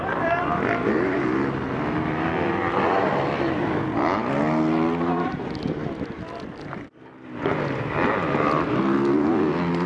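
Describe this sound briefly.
Paintball game in progress.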